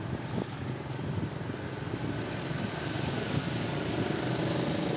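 Wind rushing over the microphone of a camera carried on a moving bicycle, mixed with the engines of street traffic; the noise grows slightly louder toward the end.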